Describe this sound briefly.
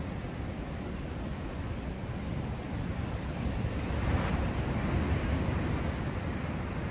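Heavy sea surf breaking over a rocky shore: a continuous wash of churning foam, with a few louder crashes as bigger waves hit the rocks.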